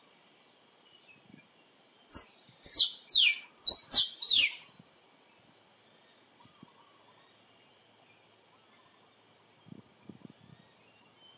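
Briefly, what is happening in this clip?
Tree squirrel calling in bouts of quick, high-pitched falling squeaks, a handful in each.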